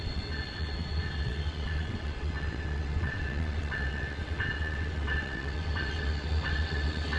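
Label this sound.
crossing bell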